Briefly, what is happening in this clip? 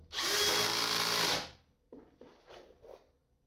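Cordless drill-driver driving small screws into a metal battery front panel in short runs.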